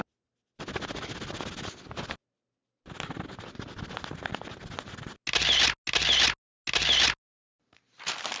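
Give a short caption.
Cra-Z-Art wax crayons scribbling on paper in several separate bursts with silent gaps between them, the quick back-and-forth strokes making a dense scratching.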